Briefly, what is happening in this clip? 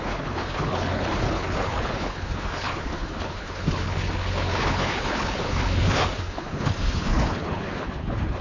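Water rushing and splashing along a sailboat's hull and bow wave as it sails, with wind buffeting the microphone.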